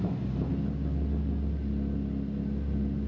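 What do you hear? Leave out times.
Lamborghini Murciélago V12 engine running with the transmission in gear and the car up on a lift, the drive wheels free of load.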